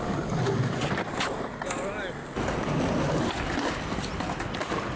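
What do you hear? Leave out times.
Skateboard wheels rolling on concrete and wooden ramps, with sharp clacks of the board popping and landing, over several short runs.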